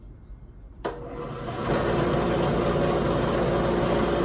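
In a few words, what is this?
wood lathe motor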